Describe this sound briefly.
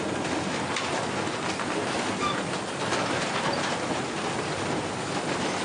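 Vintage electric streetcar running along the track, heard from inside the cab: a steady rumble of wheels on rail. Sharp clicks come now and then at the rail joints, along with a few brief, faint wheel squeaks.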